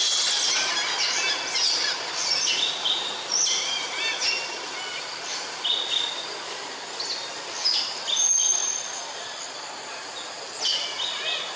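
Forest birds calling in short, scattered chirps and whistled notes over a faint hiss of forest ambience, busier in the first half.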